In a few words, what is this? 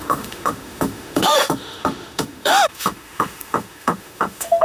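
mortar and pestle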